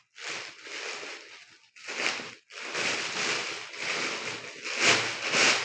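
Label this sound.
plastic bag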